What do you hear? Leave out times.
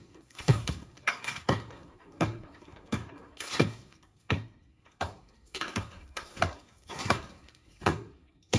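Small hand hammer knocking crumbled old plaster off a masonry wall.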